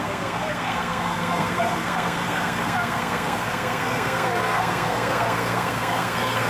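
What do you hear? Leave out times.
Emergency vehicle sirens sounding, at times with a rapid wavering tone, over voices and a steady low hum.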